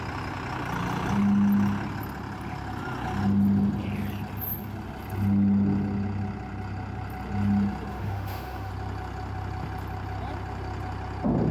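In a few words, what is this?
truck engine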